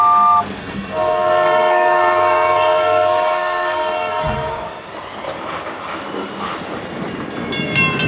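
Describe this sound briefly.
Toy train horn sounds.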